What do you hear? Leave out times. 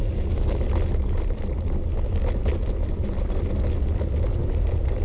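A bicycle's tyres rolling over a loose gravel dirt track, with wind buffeting the action camera's microphone, heard as a loud, steady low rumble. Many small clicks and rattles are scattered through it.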